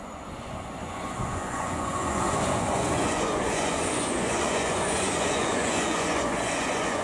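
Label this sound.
train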